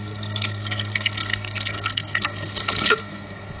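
Juice and pulp of hand-crushed Chardonnay grapes poured from a plastic container into a fine metal mesh strainer, with irregular splashing and dripping. A steady low hum lies underneath, and there is one sharper click about three seconds in.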